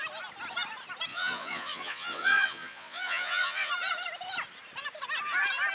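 A flock of birds calling without pause: many short, overlapping, arching honk-like calls at several pitches, several a second.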